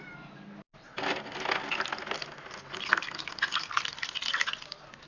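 Thick cassava cake batter being poured from a plastic bowl into a foil baking tray: wet glopping and sloshing with many small splats, starting about half a second in and easing off near the end.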